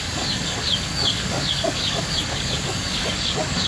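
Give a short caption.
Chicks peeping.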